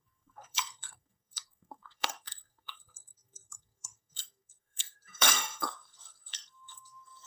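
Close mouth sounds of a person eating fried instant noodles: chewing with scattered small smacks and clicks, and one louder burst of noise about five and a half seconds in.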